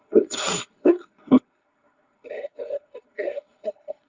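Men's voices over a video call without words: a breathy laugh early on, a click, then a run of five or six short, steady-pitched vocal notes.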